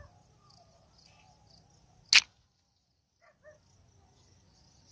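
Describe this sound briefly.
Insects chirping in a steady, high continuous drone.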